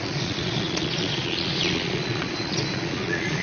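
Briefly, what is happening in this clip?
Forest ambience: a steady high insect whine with birds chirping in short phrases, and a few sharp snaps and rustles as mustard-green stalks are handled and bundled.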